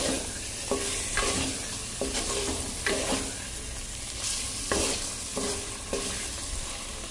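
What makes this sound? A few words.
stirring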